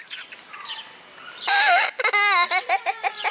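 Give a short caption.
High-pitched cackling: rapid runs of short laughing notes, with longer squealing calls that slide up and down in between.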